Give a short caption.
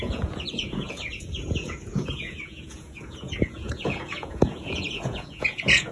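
A flock of young, half-grown chickens peeping and clucking, with many short high calls overlapping throughout.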